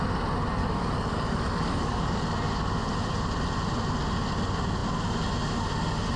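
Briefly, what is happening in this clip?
Helicopter engine and rotor running steadily, a loud, even mechanical noise.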